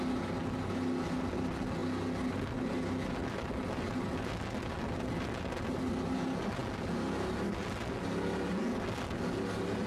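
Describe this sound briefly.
Cigarette Tiger offshore powerboat's engines running steadily at high speed, a constant drone over wind and water rush.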